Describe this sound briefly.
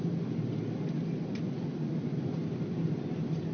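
Steady low rumble of an Airbus A330 airliner heard from inside the passenger cabin as it taxis after landing, engines and cabin air running with a faint steady hum.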